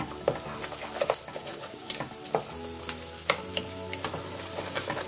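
Slotted spatula stirring thick saffron risotto in a stainless steel pot, with a wet churning of the rice and scattered scrapes and taps against the pot, as cold butter cubes are worked in for the mantecatura.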